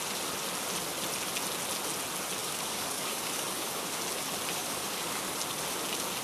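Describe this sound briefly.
Steady rain: an even hiss with many small drops ticking through it.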